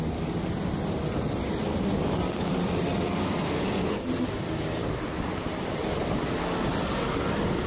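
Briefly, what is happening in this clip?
Wind buffeting the microphone over road traffic noise.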